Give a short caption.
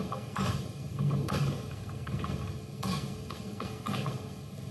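Typing on a computer keyboard: irregular key clicks.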